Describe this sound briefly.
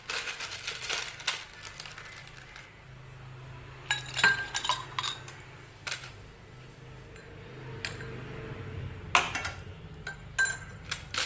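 Ice cubes dropped into a tall drinking glass, clinking against the glass and each other in irregular clusters, with a few short ringing notes from the glass.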